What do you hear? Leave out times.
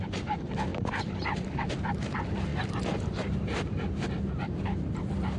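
Miniature schnauzer panting close by.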